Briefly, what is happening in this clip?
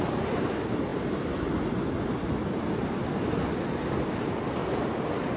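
Sea surf breaking and washing over rocks along the shore.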